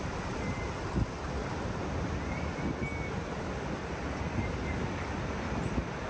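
Wind buffeting the microphone from a moving car, over a steady rumble of engine and tyres on the road.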